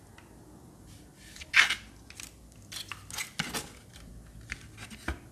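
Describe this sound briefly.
Scattered clicks and taps from a plastic clip-on desk fan and its cardboard box being handled.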